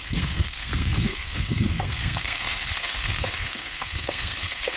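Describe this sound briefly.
Food sizzling as it grills in a pan, a steady high hiss.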